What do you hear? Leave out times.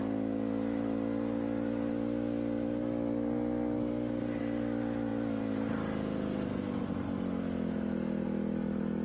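Motorcycle engine running at steady revs.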